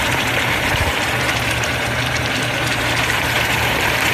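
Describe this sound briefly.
Food and sliced red onion sizzling in hot oil in a frying pan.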